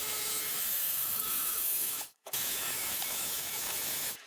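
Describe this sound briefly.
Jigsaw cutting through a wooden plank along a marked handle outline.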